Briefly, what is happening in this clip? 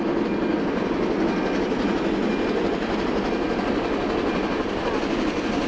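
Steam locomotive at the head of a train approaching and passing.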